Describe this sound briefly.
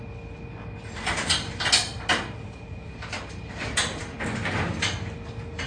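Wire-mesh cage doors and a wire animal carrier rattling and clanking, in a scattered series of sharp metallic knocks and clatters.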